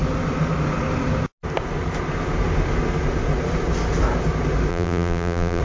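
Room tone of a quiet restaurant dining room: a steady low hum with a few faint clicks. It drops out briefly about a second in.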